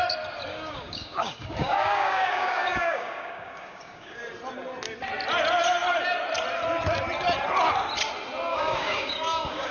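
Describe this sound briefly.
A basketball bouncing on a gym court among players' shouting and chatter, with sharp knocks scattered through.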